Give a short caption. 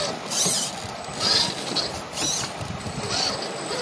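Redcat Gen8 RC rock crawler working up a rock slab: its electric motor and gears whine in uneven spurts as the throttle is worked. The tyres scrape and knock on the stone, with sharp clicks, over the steady rush of a creek.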